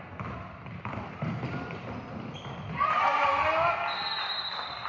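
Basketball being dribbled on a gym floor amid crowd chatter. About three seconds in the spectators shout out, and about a second later a referee's whistle sounds one long steady high blast that runs to the end.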